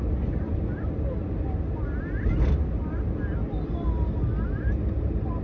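Steady rumble of wind and road noise from a moving vehicle on the road, with faint voices in the background.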